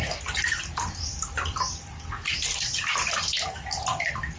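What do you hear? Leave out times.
Water splashing and dripping in a plastic basin as a young monkey is washed by hand.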